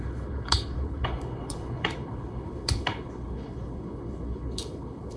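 3D-printed PLA plastic lock parts clicking and tapping as they are pressed together and a key is worked into them by hand. About eight or nine separate sharp clicks, the loudest near the start, thinning out toward the end.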